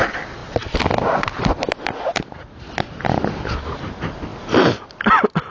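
Camera handling noise: rustling and scraping with a run of sharp clicks and knocks on the microphone, and a short pitched squeak near the end. No engine is running.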